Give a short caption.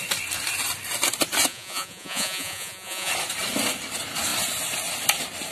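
Utility knife blade being drawn through a thermocol (expanded polystyrene foam) sheet: scratchy crackling and scraping, with a few short high squeaks.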